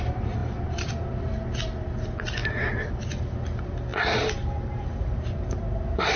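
A small hand-held safety cutter's blade sawing at a braided white rope: faint ticks and scrapes, then two short rasps of the blade through the fibres, about three and a half and five and a half seconds in.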